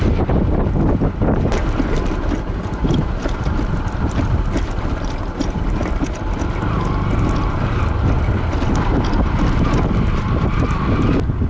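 Bajaj Pulsar NS200 motorcycle on the move over a rough dirt-and-gravel road: wind buffeting the microphone over the engine and road noise, with frequent small knocks and rattles from the bumpy surface.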